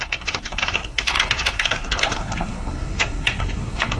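Typing on a computer keyboard: a quick run of key clicks for about two seconds, then a few scattered clicks.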